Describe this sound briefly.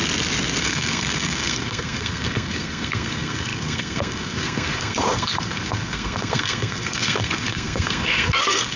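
Sausages in curry sauce sizzling in a metal frying pan.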